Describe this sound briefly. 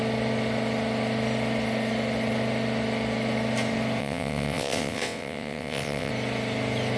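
Hydraulic wiper-rag baling press with its power unit running, a steady hum with several fixed tones.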